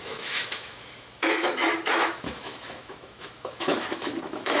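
A long thin metal bar being handled and put down: a soft rub, then a cluster of clattering metal knocks and scrapes about one and a half to two seconds in, and another knock near the end.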